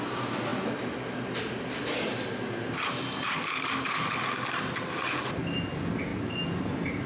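Steady café background noise, with a straw's paper wrapper being torn off and the straw pushed into a plastic drink cup, crackling and rustling for a couple of seconds. A few short high beeps follow, and the background drops much quieter shortly before the end.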